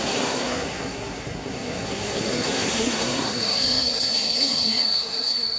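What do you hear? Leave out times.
Passenger coaches of a PKP Intercity train rolling past close by.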